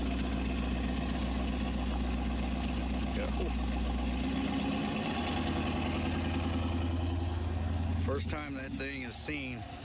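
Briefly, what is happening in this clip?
Chevrolet Corvette C4's V8 engine idling steadily.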